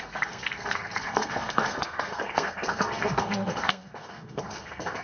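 Audience applauding with scattered voices among the clapping. The applause thins out and gets quieter about four seconds in.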